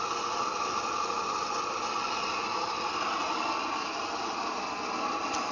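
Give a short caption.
Propane tiger torch burning with a steady rushing noise.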